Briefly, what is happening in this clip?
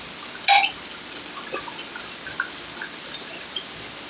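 Onion bhajis deep-frying in hot oil: faint, sparse crackles and small pops.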